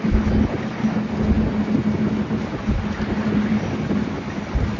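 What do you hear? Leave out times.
Wind buffeting the microphone at a moving truck's open cab window, over road noise and a steady low engine drone.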